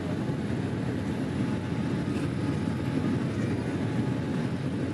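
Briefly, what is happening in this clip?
Steady cabin noise inside a jet airliner on its approach to landing: an even low rumble of engines and rushing air, with a few faint steady tones above it.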